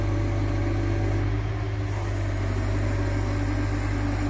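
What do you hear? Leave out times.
Truck-mounted crane working: the truck's diesel engine runs steadily, and a hydraulic whine shifts in pitch several times as the boom lifts a slung steel H-beam.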